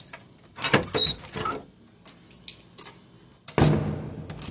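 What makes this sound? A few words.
door lock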